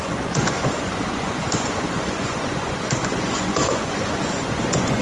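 About five sharp, irregularly spaced clicks of computer input, keyboard keys and mouse buttons, over a steady faint hiss; the loudest comes about two-thirds of the way in.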